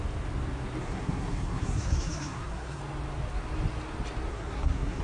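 A small bird calls twice, each a short high trill of quick repeated notes: once about one and a half seconds in and again near the end. A low steady hum runs underneath.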